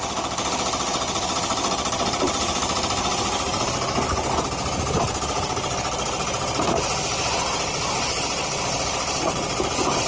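Compressed-air paint spray gun hissing as it sprays a machine head, over a steady mechanical drone, with a few irregular knocks.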